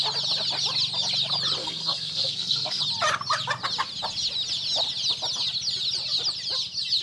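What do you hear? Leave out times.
Chicken chicks peeping continuously, many at once in a dense high chorus, with a few louder, lower calls now and then.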